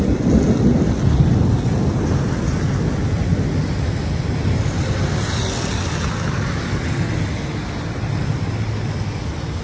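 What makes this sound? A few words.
thunder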